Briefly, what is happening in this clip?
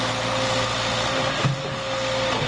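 Cat excavator's diesel engine running steadily under load while the machine swings and raises its boom, with a steady whine over the engine note.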